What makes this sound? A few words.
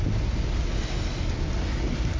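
shoe handling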